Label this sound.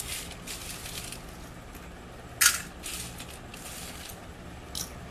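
peanuts on plate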